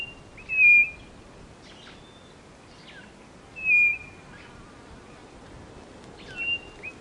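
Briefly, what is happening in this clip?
White-bellied nothura (codorna-do-nordeste) calling.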